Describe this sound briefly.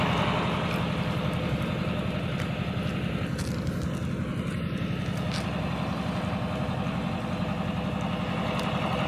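A motor running steadily, a low mechanical drone like an idling engine, slowly growing quieter.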